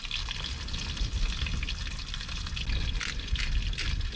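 Breaded fish fillets frying in olive oil in a pan: a steady sizzle, with wind rumbling on the microphone. A few short sharp clicks come about three seconds in.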